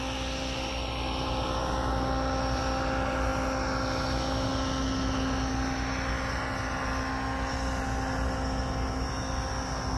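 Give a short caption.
Electric RC helicopter's rotor and motor whine heard from the ground as it climbs and flies away.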